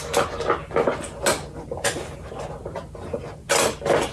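Rustling and crinkling of Funko Pop packaging being handled: a run of irregular crackles, with a louder cluster about three and a half seconds in.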